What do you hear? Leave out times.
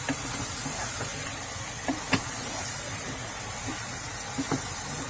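Wooden spoon stirring chopped tomatoes in a steel pot, with several light knocks of the spoon against the pot over a steady low hiss of the cooking.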